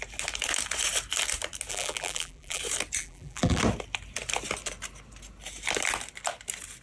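Thin plastic packaging bag being cut open with scissors and handled, crinkling and tearing in irregular bursts, loudest a little past the middle.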